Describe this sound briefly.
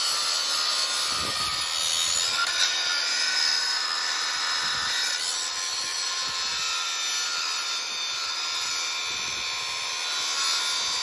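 Angle grinder with a flap disc grinding old welds off a steel top plate.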